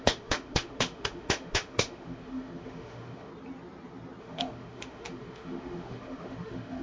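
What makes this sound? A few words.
nail polish bottle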